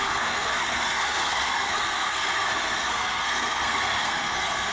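Butane torch lighter burning with a steady jet-flame hiss, held on a metal rearview mirror bracket to heat it and loosen its adhesive.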